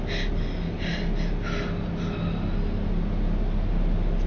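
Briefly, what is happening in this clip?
A person gasping for breath in a run of short, sharp, breathy gasps that come in two bouts, over a steady low droning hum.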